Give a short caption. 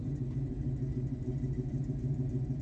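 A 1986 Chevrolet K10's 350 small-block V8 with headers idling steadily through its exhaust. The idle is smoother than its usual choppy idle, which the owner puts down to the choke still being on a little.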